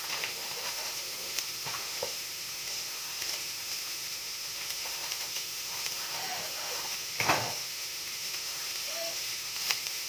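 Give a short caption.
Sliced shallots and garlic sizzling in hot oil in a wok, with a steady hiss.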